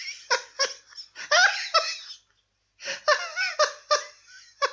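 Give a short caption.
A person laughing wildly, like a madman, in long fits of rapid bursts broken by short pauses.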